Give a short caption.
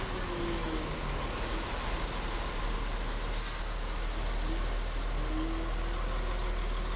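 Hino HU3K city bus engine running as the bus drives, heard from inside the cabin, its pitch rising and falling.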